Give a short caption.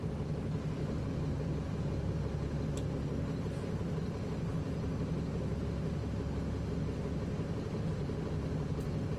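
Caterpillar C13 ACERT diesel engine of a NABI 40-foot transit bus heard from on board, running with a steady, unchanging engine note.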